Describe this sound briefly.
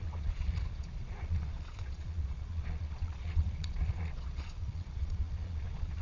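A sea kayak being paddled: small splashes and water lapping at the hull, over a steady low rumble.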